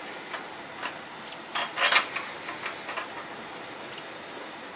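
Scattered light clicks and taps of engine parts and bolts being handled, with a short louder clatter about one and a half seconds in.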